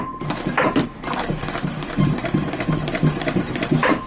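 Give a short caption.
Brother single-needle, needle-feed industrial sewing machine sewing a back pocket onto heavy denim: a few separate clicks while the fabric is set under the presser foot.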